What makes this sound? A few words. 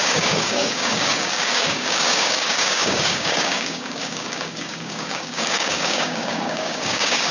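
plastic bag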